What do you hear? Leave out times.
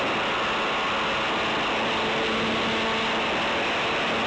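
Model airplane's motor and propeller running at high power, picked up very close by a camera mounted on the plane. It is a loud, steady buzz mixed with rushing air and holds unbroken throughout.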